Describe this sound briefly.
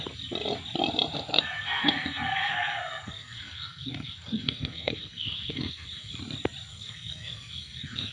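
A rooster crows several times, each call ending in a falling note, over a steady high chirring of insects. Short clicks and knocks run throughout.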